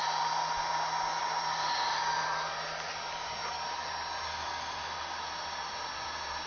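Electric heat gun running on its low setting: a steady rush of blown air with a fan whine, heating a solder sleeve to shrink it. It gets a little quieter about two and a half seconds in.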